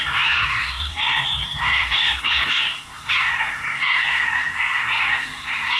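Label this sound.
animal calls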